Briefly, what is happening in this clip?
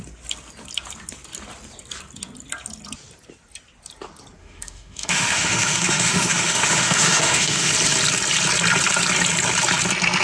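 Water splashing in a metal basin as long red and green sweet peppers are washed by hand.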